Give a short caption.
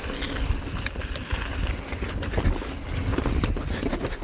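A 2021 Knolly Tyaughton steel hardtail mountain bike rolling down a rough dirt and rock trail: a steady rumble of tyres on the ground with frequent irregular clicks and rattles from the bike.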